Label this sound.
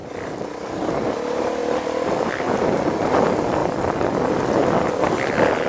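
dirt bike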